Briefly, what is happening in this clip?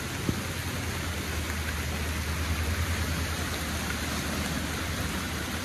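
Steady rush of a flood-swollen creek running fast over its banks, with rain falling, an even noise with a deep low rumble underneath.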